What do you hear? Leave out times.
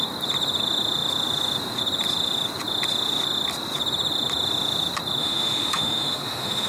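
Crickets chirping in a steady high-pitched trill broken by brief gaps, with a scattering of faint sharp clicks.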